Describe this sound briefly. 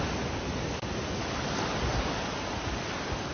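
Sea surf washing onto a beach.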